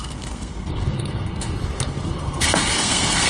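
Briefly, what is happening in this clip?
A few sharp cracks of firewood being split on a chopping block.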